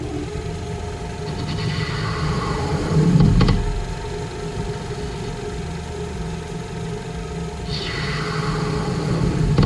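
A cue lathe's motor running steadily while its cutting tool trims a Horo break tip on the spinning cue shaft: two cutting passes, each a hissing swell of about two seconds that ends in a brief knock, one about three seconds in and one near the end.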